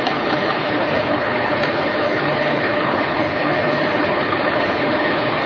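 Steady hum and hiss of a large railway station hall, with a few faint steady tones running through it.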